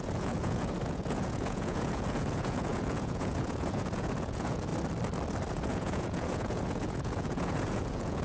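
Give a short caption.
Steady wind rushing over the microphone with tyre and road noise from a moving car, loud and unbroken.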